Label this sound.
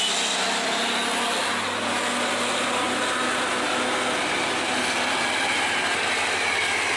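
truck engine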